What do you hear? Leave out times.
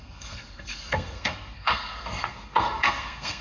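Sharp knocks and clanks from hand work on a car's rear engine/gearbox mount and its hardware.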